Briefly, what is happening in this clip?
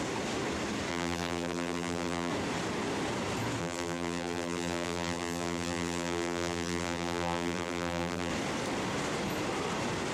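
Freight trains rolling past each other, an intermodal train of trailers on flatcars alongside a grain train of covered hoppers: a steady, loud rumble and rattle of steel wheels on the rails.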